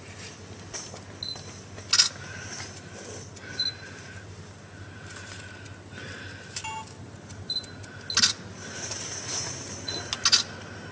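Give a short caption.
Cardboard spatula scraping and spreading metal-repair putty over a pipe joint: scattered short scrapes and sharp clicks at irregular intervals.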